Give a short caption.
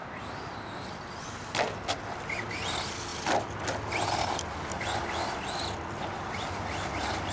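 Brushless electric motor of a 4x4 RC monster truck whining up and down in pitch as it is driven hard, over steady tyre and chassis noise.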